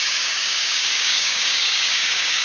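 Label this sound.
steam locomotive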